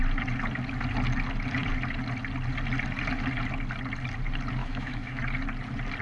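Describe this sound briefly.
Water splashing and rushing against a racing kayak as it is paddled, a steady wash of water noise.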